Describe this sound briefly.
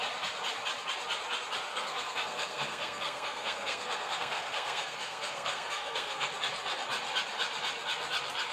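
American Flyer S-gauge toy electric trains running on sectional track: a steady whirring hiss from the locomotive motors and wheels, finely ticked with rapid clicks over the rail joints.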